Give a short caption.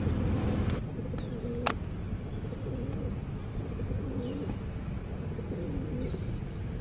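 Feral rock pigeons cooing repeatedly, low rolling coos that swoop in pitch.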